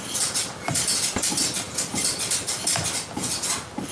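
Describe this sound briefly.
Grooming shears snipping through a dog's thick curly coat.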